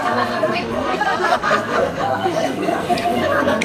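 A group of women chattering all at once, many voices overlapping, with some laughter among them.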